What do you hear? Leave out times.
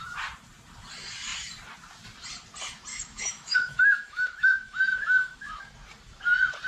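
A dog whining.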